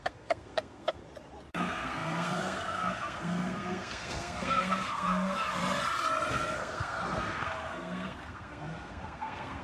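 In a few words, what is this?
car tyres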